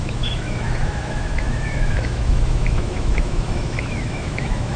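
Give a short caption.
Outdoor ambience.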